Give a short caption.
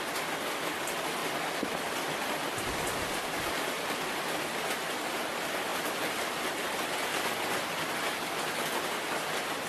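Steady rain falling, a continuous even hiss with no break.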